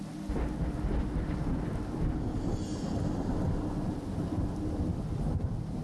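Thunder: a sudden crack just under half a second in, then a long low rumble over a steady hiss of rain.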